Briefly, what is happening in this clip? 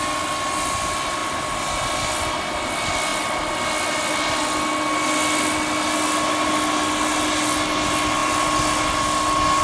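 Turbine engine of a scale RC Sikorsky S-64 Skycrane model helicopter in flight.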